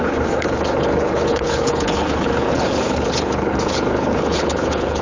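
Boat engine idling with a steady hum, with a few short, light ticks over it.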